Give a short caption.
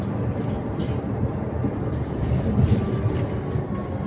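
Steady road and engine rumble heard inside a moving vehicle, with a few light rattles.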